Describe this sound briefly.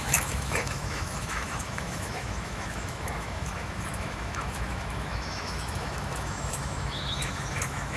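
Dogs barking as they chase each other in play, in two short flurries.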